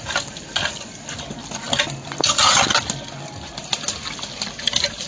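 A metal spoon stirring chunks of seasoned goat meat in a large aluminium pot, with scattered clinks and scrapes against the pot. A louder stretch of stirring comes about two and a half seconds in and lasts about half a second.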